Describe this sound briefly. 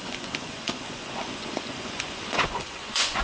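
Split kindling and small firewood knocking and clattering as it is handled and laid into a fire on a stone hearth. Scattered sharp clacks.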